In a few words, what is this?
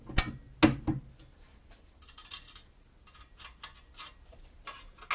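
ratchet wrench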